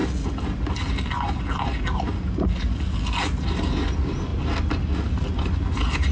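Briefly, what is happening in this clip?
Close-miked biting and chewing of soft, foamy freezer frost: a steady crackly, scraping crunch with small sharp clicks and several louder bursts of crunching.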